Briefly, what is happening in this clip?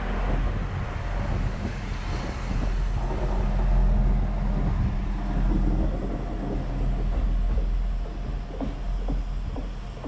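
SA133 diesel railcar passing close by and pulling away.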